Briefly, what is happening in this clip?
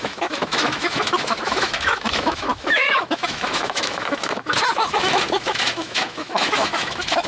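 Meat chickens clucking and squawking as they are caught by hand and loaded into a plastic poultry crate, with wing flaps and handling clatter.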